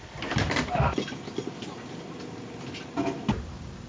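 Hard plastic cover panel being handled and set onto a car's front end: a few light knocks and clicks about half a second to a second in, and two more just after three seconds.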